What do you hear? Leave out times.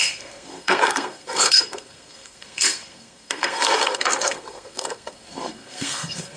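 Sharp metal clicks and clinks of a Zippo lighter's hinged lid being flicked open and snapped shut several times.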